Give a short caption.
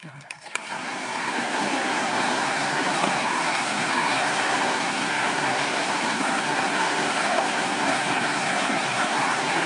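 Shallow stream rushing and gurgling over rocks, a steady even sound of running water.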